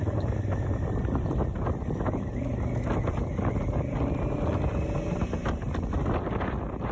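Wind buffeting the microphone of a Honda Africa Twin motorcycle on the move, with the bike's parallel-twin engine running steadily beneath the rumble.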